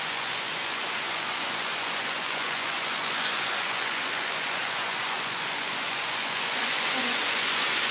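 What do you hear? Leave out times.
Water spilling over small stone weirs between garden pools: a steady rushing splash that swells and eases a little. There is one short click late on.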